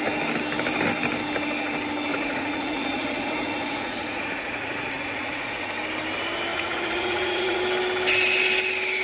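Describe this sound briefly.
Electric hand mixer running, its motor whirring steadily as the beaters whip batter in a bowl.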